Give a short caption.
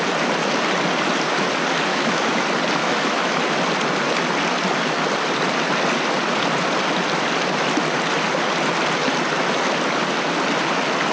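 Mountain stream water rushing and splashing over rocks right at the microphone: a loud, steady rush with no let-up.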